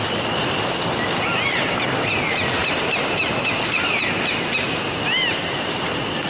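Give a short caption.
Birds chirping and calling now and then with short, arched notes and quick runs of repeated notes, over a steady high-pitched hum and a faint hiss.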